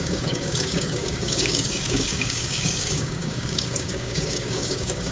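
Kitchen faucet running onto a round scad (galunggong) and the hands rinsing it in a stainless steel sink, the water splashing steadily. The splashing grows louder for about a second and a half in the middle as the fish is worked under the stream.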